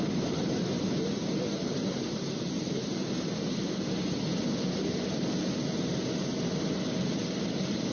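Twin-turbine Airbus H145 police helicopter running on the ground with its rotor turning: a steady rush of rotor noise under a high, even turbine whine.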